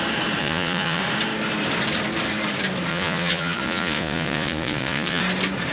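Rally car engine heard from inside the cabin at speed on a gravel stage, its note falling and rising several times as the revs change, over a steady rush of tyre and road noise. Many short ticks of gravel striking the car run through it.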